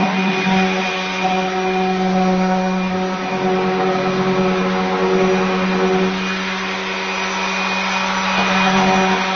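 Electric sander running steadily with fine 1000-grit paper, a steady motor hum, for a light finishing sand that smooths the surface.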